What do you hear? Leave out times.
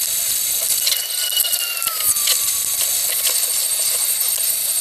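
Sped-up workbench handling sounds from hand assembly of robot parts: scattered small clicks and ticks over a high hiss.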